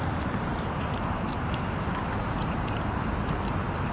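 Steady outdoor city background noise, a low hum of traffic, with a few faint clicks.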